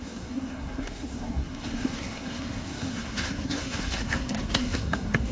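A steady low hum runs underneath, with a quick run of sharp clinks and knocks about halfway through, some of them briefly ringing.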